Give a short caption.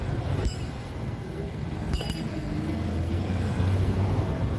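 Steady rumbling background noise of a busy street food stall.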